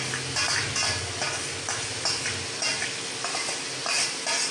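Boiled tapioca pearls being scraped and tapped out of a steel pot into a plastic jug of milk: a quick, uneven run of short metallic scrapes and knocks, two or three a second, over a wet rustling.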